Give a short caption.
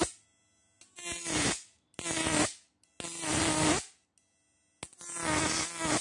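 High-voltage output of a homemade 12 V electric fishing inverter arcing against a steel adjustable wrench, buzzing in repeated bursts as the wire is touched on and pulled away: several short buzzes.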